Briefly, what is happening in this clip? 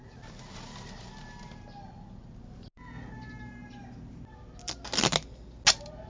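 Scratchy strokes and clatter of a nylon-bristle brush scrubbing a motorcycle drive chain.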